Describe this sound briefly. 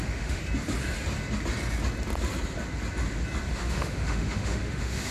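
Freight train's cars rolling past: a steady rumble of steel wheels on rail, with scattered clicks and clanks.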